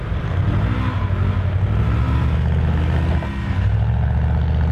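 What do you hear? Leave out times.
Swapped-in LS6 V8 in a Nissan Patrol revving hard.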